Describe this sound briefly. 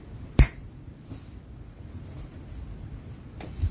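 Plastic halves of a scale-model brake disc clicking together as they are pressed onto their locating pins.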